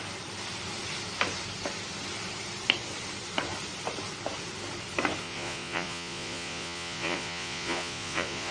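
Wooden spatula stirring an onion-tomato masala with spice powders in a non-stick frying pan, the spatula knocking and scraping on the pan at irregular intervals over a steady sizzle.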